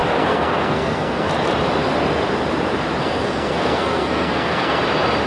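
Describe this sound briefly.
Boeing 747-400 freighter's four jet engines on approach to land: a steady jet noise.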